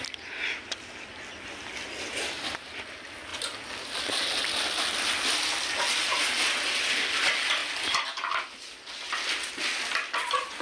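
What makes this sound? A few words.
birds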